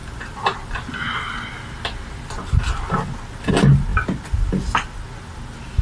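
Scattered light clicks and knocks of a soldering iron and small parts being handled at a workbench. The loudest is a knock with a dull thud near the middle.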